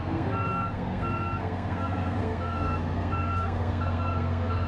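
Vehicle reversing alarm beeping steadily, about eight beeps evenly spaced, over the low steady hum of a running engine.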